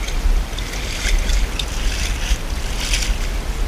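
Wind rumbling on a body-worn action camera's microphone, with scattered light scrapes and crackles of hands and shoes on rough rock during bouldering, a cluster of them about three seconds in.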